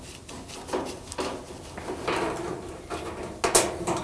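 Phillips screwdriver backing screws out of a dryer's sheet-metal cabinet: faint, scattered scraping and rasping, with one sharp click just before the end.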